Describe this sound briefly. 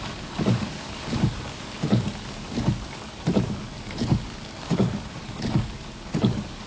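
Windshield wipers sweeping back and forth in a steady rhythm, thumping with each stroke, while rain hisses on the car.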